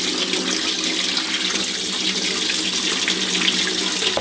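Water pouring steadily into a kitchen sink as excess water is drained off a pot of sliced yams, a hand holding the yams back. The pouring stops suddenly near the end.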